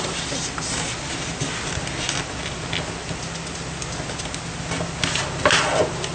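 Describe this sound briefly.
Origami paper rustling and scraping as hands fold and crease it, in short scattered bursts.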